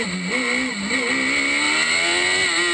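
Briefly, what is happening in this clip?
Kawasaki motorcycle engine of a Fiat 500 race car, heard from inside the cockpit, revving hard and repeatedly rising and falling in pitch, with sharp drops as the driver shifts or lifts for bends.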